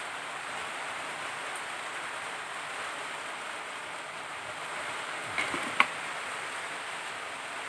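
Steady rushing noise of an electric fan running close to the microphone, with a few small sharp clicks about five and a half seconds in.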